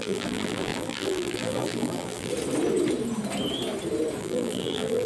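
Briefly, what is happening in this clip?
A crowd of domestic pigeons cooing continuously, many low coos overlapping, with a few brief clicks here and there.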